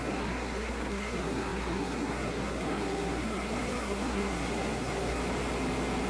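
Wood lathe running steadily at speed with a wooden blank spinning between chuck and live centre: a constant whir over a low motor hum. It cuts off suddenly near the end.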